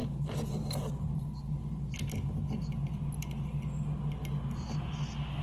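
Light metallic clicks and knocks of a steel C-clamp being handled and screwed tight onto an aluminium straightedge guide and the edge of a wooden sheet, over a steady low hum. The clicks come in a cluster early on and turn to fainter ticks as the clamp is tightened, and a faint hiss begins to rise near the end.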